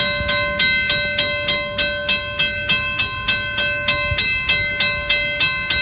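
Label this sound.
crossing bell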